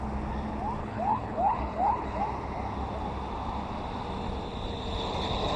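Steady rumble of road traffic from the adjoining toll road, with a run of five quick rising chirps about a second in and a brief high-pitched tone near the end.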